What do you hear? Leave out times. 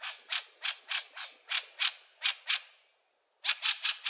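Fieldfare giving its harsh, rattling chatter.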